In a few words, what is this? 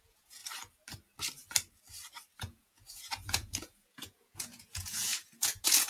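card pack wrapper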